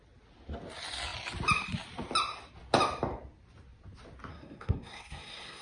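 A dachshund puppy chewing a plush squeaky toy, giving a few short squeaks in quick succession about one and a half to three seconds in, amid soft rustling.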